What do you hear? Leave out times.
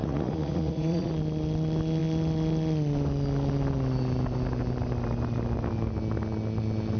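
DJI F450 quadcopter's electric motors and propellers running with a steady droning whine, heard close up from the drone's own camera.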